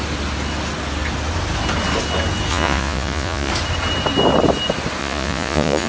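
A large engine running with a steady low rumble, with irregular clattering about three and a half to four and a half seconds in and again near the end, and two brief high steady tones in the middle.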